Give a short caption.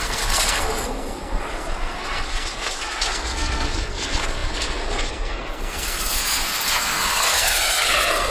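Turbine engine of a radio-controlled model jet, a steady jet whine that swells and fades as the plane makes several passes.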